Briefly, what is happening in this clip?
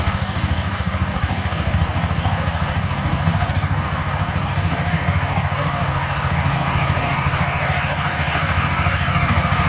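Walk-behind power tiller's single-cylinder diesel engine running steadily under load while its rotary tiller works the soil.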